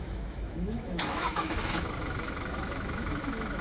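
Police pickup's engine cranked and caught about a second in, a short burst of starter noise, then running at idle with a steady thin whine.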